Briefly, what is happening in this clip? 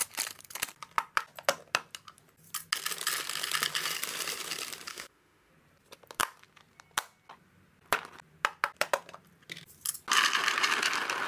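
Hamster treats being unpacked into plastic storage boxes: plastic snack packets crinkling, dry pieces pouring and rattling into the boxes, and sharp clicks of hard plastic.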